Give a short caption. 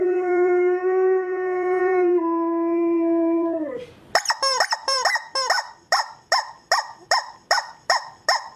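Rubber chicken squeaky toy being squeezed.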